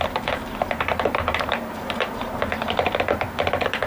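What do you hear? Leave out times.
Fast typing on an SK64S 60% mechanical keyboard with lubed and filmed Gateron Optical Silver linear switches, OEM-profile keycaps, and a tape and case-foam mod, giving a clacky sound. The keystrokes run in dense runs with a few short pauses.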